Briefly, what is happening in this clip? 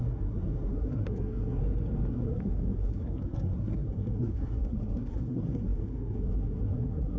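Inside a car driving on a snow-covered road: a steady low rumble of engine and tyre noise with a faint steady hum.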